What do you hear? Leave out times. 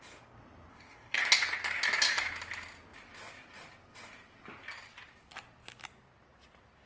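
Aerosol spray paint can hissing in bursts.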